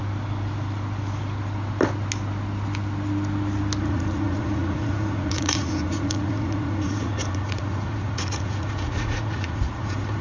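Handling clicks as fingers work fishing line through a metal three-way swivel: one sharp click a little over one and a half seconds in, a softer one just after, and another about five and a half seconds in, with a few faint ticks later over a steady low hum.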